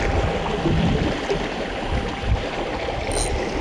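Sea water washing against breakwater rocks: a steady rushing noise, with a few light clicks near the start and a dull knock about two and a half seconds in.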